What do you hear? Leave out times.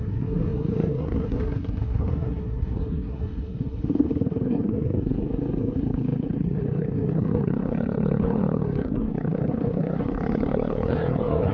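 Suzuki DR-Z400S single-cylinder four-stroke engine breathing through an MRD Z-Pro exhaust with its quiet baffle fitted.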